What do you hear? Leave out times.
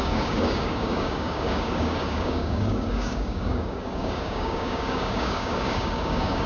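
New York City subway train running through a tight tunnel curve, heard from inside the lead car with steady wheel and track rumble.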